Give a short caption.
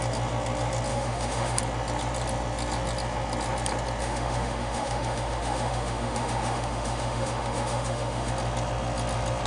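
Outdoor condensing unit of a central air conditioner running with a steady hum from the compressor and condenser fan, back in operation on a newly replaced run capacitor. A few sharp clicks stand out over the hum.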